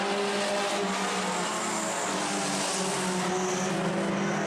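A pack of mini stock race cars on a dirt oval, several small engines running together at a steady pitch that shifts only slightly, with a constant hiss of noise over them.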